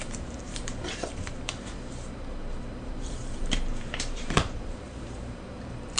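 Soft rustling and a few sharp clicks of trading cards and packaging being handled on a table, the loudest click about four and a half seconds in.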